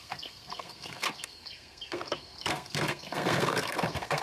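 Plastic toy cars clicking and knocking against each other and a plastic basket as they are handled. About three and a half seconds in comes a denser clatter, as one is pulled out of the basket.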